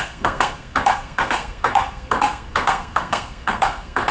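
Table tennis ball clicking off a paddle and bouncing on the table over and over, about three sharp clicks a second, in a steady run of forehand drives.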